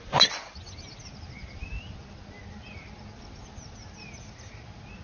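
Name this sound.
golf shot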